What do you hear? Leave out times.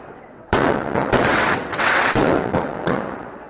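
Firecrackers going off in volleys.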